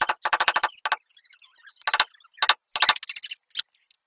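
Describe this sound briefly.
Scraping on wood in a series of short strokes, each a fast run of ticks.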